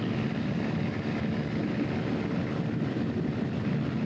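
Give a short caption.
Steady drone of a fishing boat's engine, with the sea washing along the hull.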